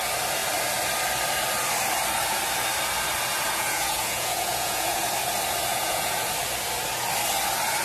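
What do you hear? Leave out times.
Handheld hair dryer running steadily, blowing air onto a wet painted canvas.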